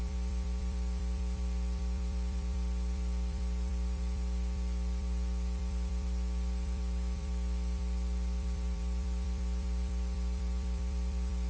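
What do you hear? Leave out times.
Loud, steady electrical mains hum with a buzzy edge and hiss.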